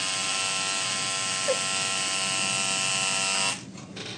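Electric tattoo machine buzzing steadily as it inks the skin, then cutting off suddenly about three and a half seconds in.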